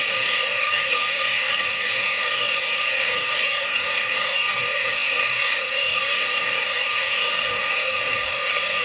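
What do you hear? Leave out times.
Magic Bullet blender motor running steadily at a constant speed, blending soaked almonds and water into almond milk.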